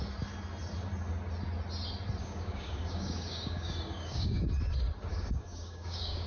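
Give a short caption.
Small birds chirping intermittently over a low steady hum, with a few dull bumps.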